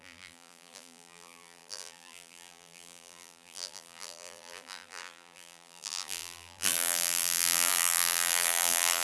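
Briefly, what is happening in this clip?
Soft brush scrubbing with scattered light clicks.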